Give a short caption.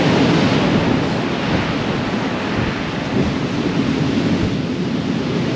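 Heavy surf breaking and washing up a sandy beach in a gale, with strong wind buffeting the microphone.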